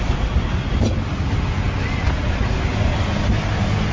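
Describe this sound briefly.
Steady low rumble of street traffic and engines.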